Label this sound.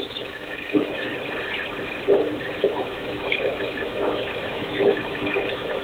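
room tone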